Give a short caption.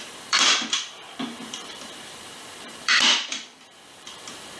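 Hand-held manual staple gun firing staples through nylon webbing into a wooden seat frame: five sharp snaps, the last two in quick succession. It is an older stapler that the owner finds underpowered, leaving staples not fully driven.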